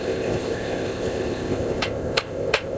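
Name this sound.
hammer on anvil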